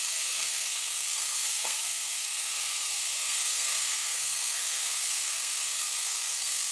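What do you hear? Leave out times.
Food sizzling in a hot frying pan: a steady, even hiss that goes on unbroken.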